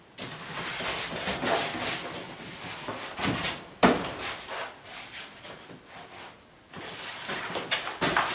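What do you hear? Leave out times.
Roll of wallpaper rustling and crackling as it is unrolled, handled and rolled up on a wooden pasting table, in uneven bursts with short pauses and the odd tap of the roll on the bench.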